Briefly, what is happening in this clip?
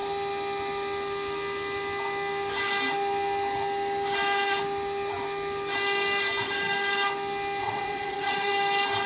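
Engraving spindle whining steadily as a pointed V-bit engraves a symbol into a wooden keycap. A hissing cutting sound comes and goes in short stretches as the bit cuts.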